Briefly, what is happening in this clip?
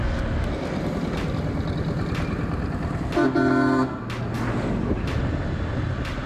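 Steady running noise of a motorbike on the road.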